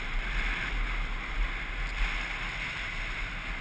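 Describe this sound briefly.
Wind buffeting a helmet-mounted camera's microphone with a steady rush of bicycle tyres rolling on pavement at speed.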